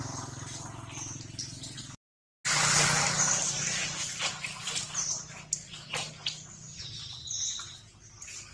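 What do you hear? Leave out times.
Dry leaf litter rustling and crackling as macaques shift about in it, over a steady low hum.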